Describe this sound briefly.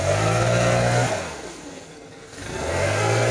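Small petrol engine held at high revs.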